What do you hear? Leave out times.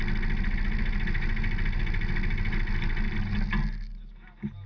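ATV (quad bike) engine running steadily while the quad stands still.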